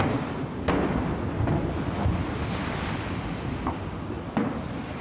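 Aerial fireworks shells bursting in a series of sharp booms, four reports with a low rumble between them; the loudest comes about half a second in.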